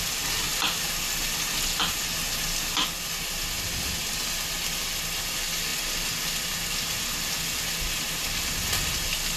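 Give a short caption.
A few faint, scattered taps of a knife blade against a plastic cutting board as an onion is diced, over a steady background hiss.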